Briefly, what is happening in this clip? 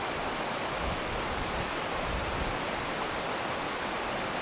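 Steady rush of creek water running over rock rapids.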